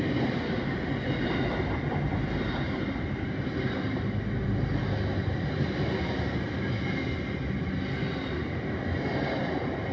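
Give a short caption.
Container wagons of a long freight train rolling past close by: a steady rumble of wheels on rail with a few sharp clicks.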